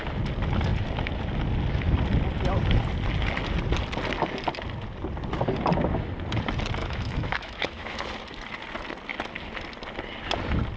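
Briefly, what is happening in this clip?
Trek Remedy 9 mountain bike riding fast down a rocky gravel trail: tyres rolling over stones and the bike rattling, with many sharp clicks and knocks, and wind buffeting the microphone as a steady low rumble.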